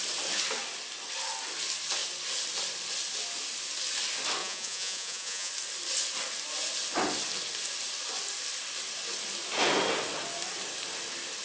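Shredded chicken, chopped capsicum and grated carrot sizzling in oil in a pan while a silicone spatula stirs and scrapes through them, with a few sharper strokes of the spatula.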